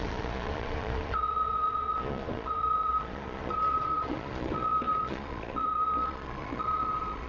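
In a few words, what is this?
backup alarm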